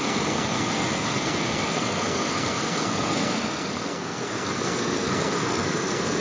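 Steady rush of a waterfall in full flow, white water pouring over a broad rock slope, running high after heavy rain. It dips briefly about four seconds in.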